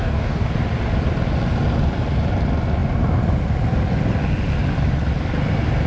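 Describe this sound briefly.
Steady road noise from a vehicle on the move along a wet road: a low engine drone and wind rumble on the microphone, with tyre hiss over water.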